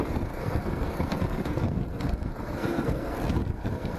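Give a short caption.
Cruiser motorcycle being ridden at a steady road speed. Wind rushes over the microphone along with road noise, and a faint engine note rises and falls slightly underneath.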